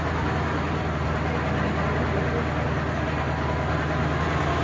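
Monster truck's engine running at a steady low drone as the truck drives along, heard from on board.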